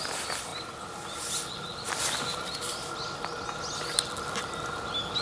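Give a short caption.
Outdoor ambience with faint small-bird chirps over a steady low hum.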